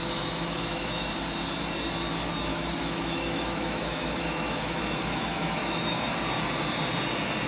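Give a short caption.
Doosan Mynx 5400 vertical machining center powered up and idling, spindle not turning: a steady mechanical hum with a few faint constant tones running through it.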